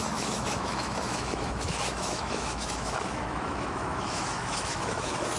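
Fabric rustling and scraping as a compact camping pillow is rolled and stuffed into its bag, over a steady low rumble.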